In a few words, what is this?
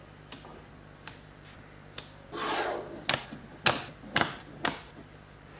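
magnet balls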